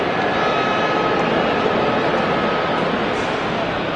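Steady, faint stadium ambience from the match broadcast sound: an even hiss with no distinct events.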